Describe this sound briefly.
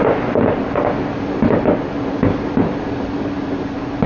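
Fireworks shells bursting in an irregular run of about a dozen sharp bangs, several in quick pairs.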